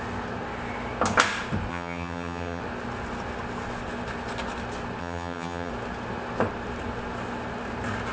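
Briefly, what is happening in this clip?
Steady room hum with a few sharp knocks on a stainless steel table as the skinned bass and tools are handled.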